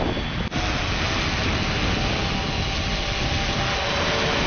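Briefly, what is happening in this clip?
Fishing drone's motors humming steadily in flight as it carries the line out, over a heavy low rumble.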